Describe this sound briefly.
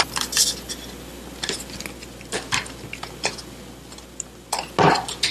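Hands pressing a flexible LED light strip into a plastic headlight housing.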